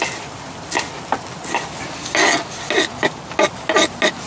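Kitchen knife chopping green onions on a cutting board: a series of sharp, uneven taps of the blade hitting the board, about two a second.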